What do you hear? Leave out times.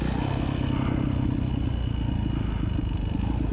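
Dirt bike engine being ridden, revving up and down again and again as the throttle opens and closes.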